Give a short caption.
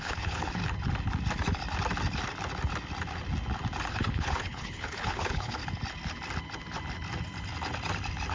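Axial SCX24 micro RC crawler's small electric motor and gears whining while its tires scrabble on rock during a climb. The sound changes abruptly several times as short attempts are cut together.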